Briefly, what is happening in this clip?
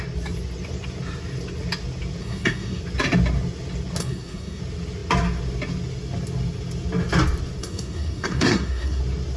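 Stainless steel steamer pot being handled: its glass lid lifted off and put back on and a metal pudding tin set onto the perforated tray, giving scattered clinks and clanks of metal and glass.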